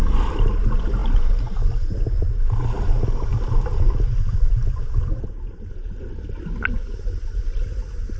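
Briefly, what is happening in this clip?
Muffled underwater sound heard through a camera's waterproof housing.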